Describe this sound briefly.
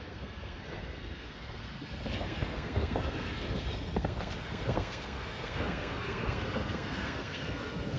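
Jet engine noise of a Boeing 777-200 on final approach, passing low and landing.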